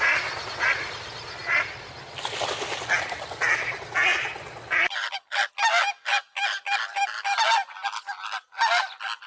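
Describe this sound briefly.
A flock of flamingos honking, many goose-like calls overlapping in a constant chatter.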